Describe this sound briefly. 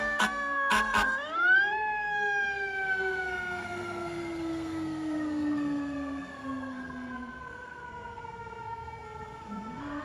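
Fire apparatus responding: traffic and diesel engine noise with a faint siren.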